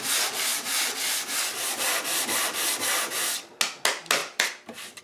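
100-grit sandpaper rubbed by hand back and forth across a teak-veneered desk top, a steady rasping at about three strokes a second while the old finish and discoloration are sanded off. About three and a half seconds in, it gives way to a few sharper, quicker strokes, then dies down.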